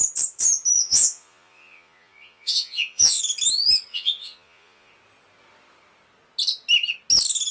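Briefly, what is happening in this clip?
Caged orange-headed thrush (Geokichla citrina) singing.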